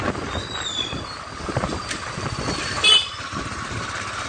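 Riding a motorized two-wheeler down a town street: steady engine and road noise, with a brief high-pitched tone about three seconds in.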